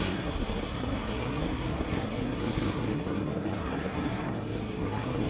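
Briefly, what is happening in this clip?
Dirt bike engine running as the bike rides along a sandy trail.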